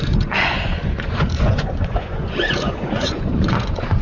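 Wind buffeting the microphone over water rushing along a small fishing boat, with a Penn spinning reel being cranked against a hooked fish, giving a few short clicks and rustles.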